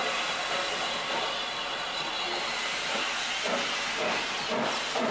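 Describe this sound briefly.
Steam locomotive pulling away, its steam hissing steadily.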